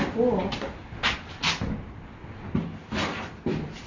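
Footsteps on the cabin's wooden plank floor: a few short hollow knocks and thuds, coming in two pairs.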